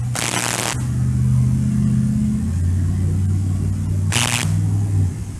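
A distant motor vehicle's engine hums steadily, its pitch dropping about halfway through and fading near the end. Two short, loud bursts of hiss cut in, the first about half a second in and a shorter one past the two-thirds mark.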